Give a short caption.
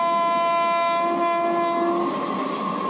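WAP-4 electric locomotive sounding its horn in two long blasts as it approaches.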